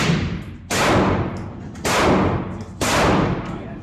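Four single shots from a 5.56 AR-style rifle, fired about a second apart, each echoing off the walls of an indoor shooting range.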